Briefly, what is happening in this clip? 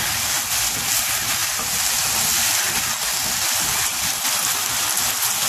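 Chicken strips, green capsicum and ginger sizzling steadily in sauce in a non-stick wok over medium heat, with a spatula stirring through them.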